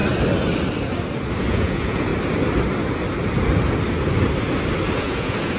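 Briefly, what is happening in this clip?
Heavy sea surf at high tide breaking against rock cliffs and washing through a rocky cove: a continuous rush of churning water.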